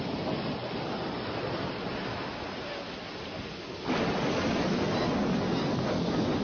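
Stormy noise of wind and rain, a dense steady rush that turns suddenly louder about four seconds in and drops back just before the end.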